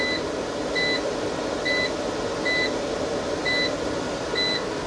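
EG4 6500EX solar inverter's control panel beeping as its menu buttons are pressed: seven short high beeps, about one a second, over the inverter's steady hum as it runs the well pump.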